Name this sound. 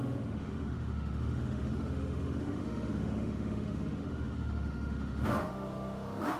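motorcycle engine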